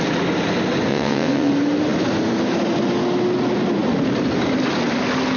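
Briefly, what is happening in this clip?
Diesel tractor-trailer tank truck pulling away close by.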